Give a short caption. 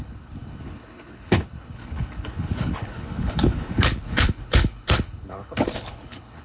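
Sharp metal clanks and knocks as the housing and parts of a Hitachi S12-88 starter motor are handled and its field yoke is pulled off the armature.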